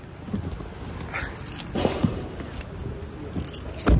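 Keys jingling, with a few light clicks and knocks, while someone gets out of a parked car.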